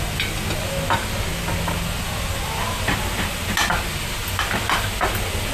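Steel kitchen knife tapping and scraping against a ceramic plate while slicing the crusts off white bread: a few faint, scattered clicks, most of them in the second half.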